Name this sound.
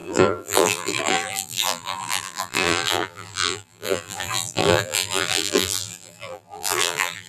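spray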